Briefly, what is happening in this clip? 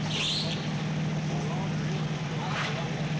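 An engine idling steadily, a low even drone.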